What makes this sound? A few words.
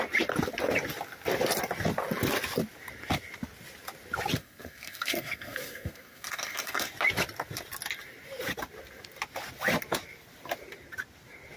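footsteps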